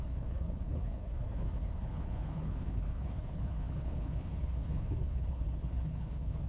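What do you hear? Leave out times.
Semi-truck's diesel engine and tyre noise heard from inside the cab while cruising at highway speed: a steady low rumble.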